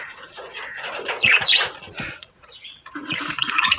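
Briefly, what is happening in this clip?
Budgerigars chirping and chattering in short, scattered bursts.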